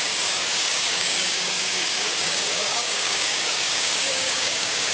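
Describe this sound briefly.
Heavy rain pouring down in a steady, even hiss, with water streaming off the edge of a corrugated roof.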